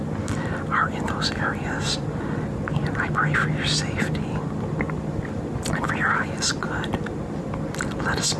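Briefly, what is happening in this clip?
A person whispering quietly, with small sharp clicks between the phrases.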